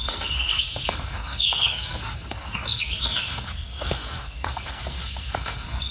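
Birds calling, many short high whistled notes overlapping and stepping down in pitch, with soft footsteps on sandy ground.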